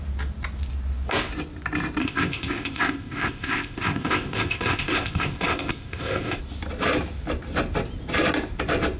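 Hex key turning a steel socket-head cap screw into the drill stand's cast clamp collar: a run of small metal clicks and scraping as the key and screw turn. There is one sharper metal click about a second in.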